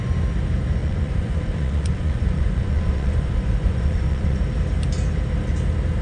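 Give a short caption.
A heavy diesel engine idling steadily: a deep, even rumble.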